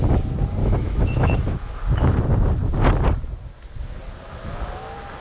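Wind buffeting the microphone of a camera riding on a moving electric unicycle, heavy and rumbling, easing off to a quieter rush about three and a half seconds in.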